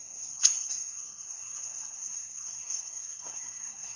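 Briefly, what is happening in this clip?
A steady, high-pitched insect drone.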